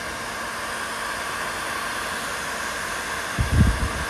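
Heat gun blowing steadily into a chainsaw crankcase bearing pocket, heating the case to expand it so the crank bearing can be tapped out. A brief low bump comes about three and a half seconds in.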